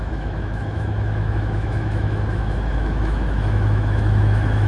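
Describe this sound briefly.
Alishan Forest Railway diesel shunting locomotive running with a steady low engine drone.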